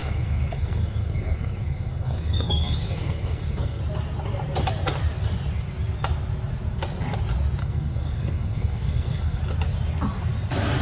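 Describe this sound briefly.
Steady outdoor insect chorus: a continuous high-pitched buzzing in two even bands, over a low steady rumble, with a few short chirps and light rustles.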